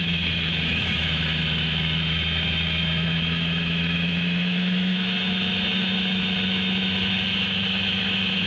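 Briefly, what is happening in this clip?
Motorcycle engine heard from on board while riding, running at moderate revs that rise and fall gently through the bends, with no hard revving.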